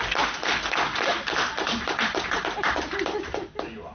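Small audience applauding, with one person's clapping close and loud over the rest. The applause dies away shortly before the end.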